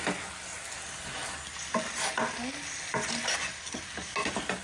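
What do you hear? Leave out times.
Pork pieces sizzling in a nonstick frying pan, stirred with a wooden spatula, with repeated scrapes and knocks against the pan over a steady hiss.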